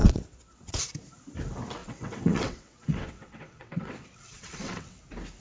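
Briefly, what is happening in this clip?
Handling noise of a phone being set up.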